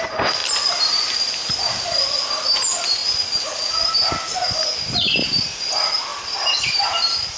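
A steady high-pitched insect drone with scattered bird chirps and calls over it, and a few soft knocks.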